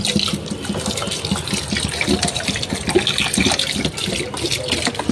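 Water pouring from a plastic bottle onto a potted plant's leaves and soil, trickling with irregular small splashes and drips.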